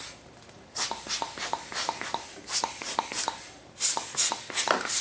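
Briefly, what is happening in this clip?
HEPA Jet II blower's PVC bulb squeezed again and again, puffing short blasts of air into a zoom lens's extended barrel to clear dust.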